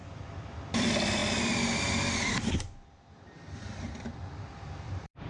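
Cordless drill spinning a 1¾-inch hole saw into the front bumper. It runs for about two seconds with a steady motor whine, then stops and gives way to quieter scraping and handling sounds.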